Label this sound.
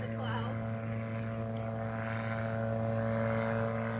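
gyrocopter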